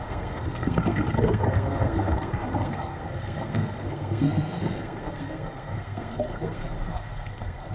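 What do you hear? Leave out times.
Scuba diver breathing through a regulator underwater.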